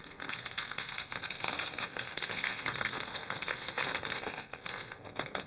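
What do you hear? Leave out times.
Foil trading-card pack wrapper crinkling and crackling in a rapid run of small clicks as a pack is torn open and emptied.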